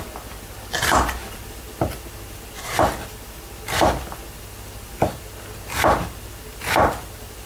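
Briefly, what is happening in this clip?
Kitchen knife slicing a celery stalk on a wooden cutting board.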